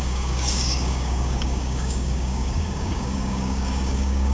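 Car engine and road noise heard from inside the moving car's cabin, a steady low drone. It dips briefly about three seconds in, then grows louder near the end.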